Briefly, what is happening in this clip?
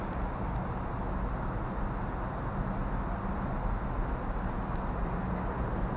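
Steady low rumbling background noise with no single sound standing out.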